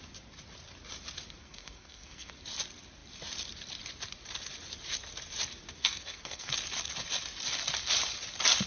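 Footsteps rustling and crackling through dry fallen leaves, faint at first and getting louder and busier toward the end.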